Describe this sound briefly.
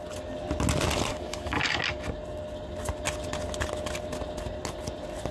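Tarot cards being handled on a table: scattered clicks and taps as cards are drawn and laid down.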